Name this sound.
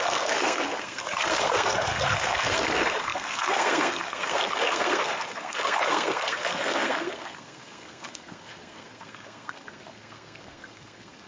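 water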